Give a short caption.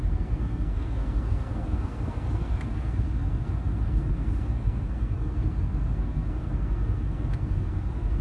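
Steady low rumble of road and engine noise from a car driving along a highway, heard inside the cabin.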